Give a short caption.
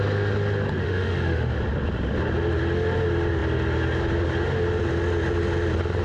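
Dirt-track street stock race car's V8 engine running hard, heard from inside the car. Its note rises and falls as the throttle comes on and off through the turns.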